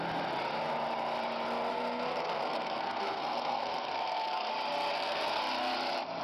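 Demolition trucks' engines running loud and steady on the speedway track, their pitch rising and falling as they rev through the corners.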